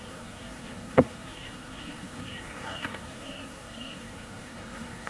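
Two sharp knocks of playing cards slapped down on a wooden table, the second, louder one about a second and a half after the first. Then a bird in the background chirps a run of short, high, falling notes.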